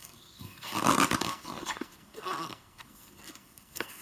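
Hands working at tightly sealed packaging: a few short bursts of rustling and scraping, the loudest about a second in, and a sharp click near the end.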